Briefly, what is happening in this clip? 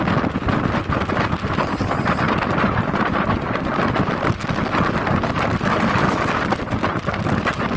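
Steady rush of wind and road noise from a moving minibus, a constant roar with no breaks.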